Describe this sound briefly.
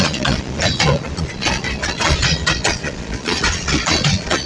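Freight train cars rolling past close by, their steel wheels clicking and clattering on the rails in a continuous uneven rhythm over a low rumble.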